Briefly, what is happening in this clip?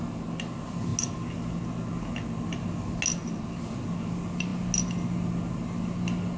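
Light, scattered metallic clicks and taps, about ten of them, as a Yale 6-pin lock cylinder is taken apart: the plug and follower are worked through the shell and brass pins drop into an aluminium pinning tray.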